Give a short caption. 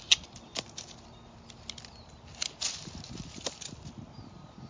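Long-handled bypass loppers cutting rootstock suckers at the base of a fruit tree.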